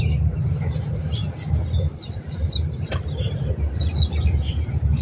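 A steady low rumble, with small birds chirping over it and a single sharp click about three seconds in.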